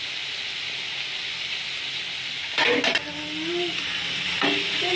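Hot oil sizzling steadily around fried potato pieces in a pan. A few sharp knocks of a utensil against the pan come about three seconds in and one more near the end, as the finished potatoes are lifted out one by one.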